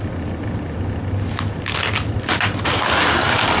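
Crinkling of clear plastic packaging being handled. It starts after a quiet second or so and grows busier and louder, with sharp crackles.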